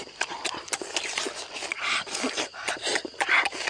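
Wet chewing, lip-smacking and slurping of people eating roast goose with their hands: many quick irregular smacks, several a second, with breathy noises between.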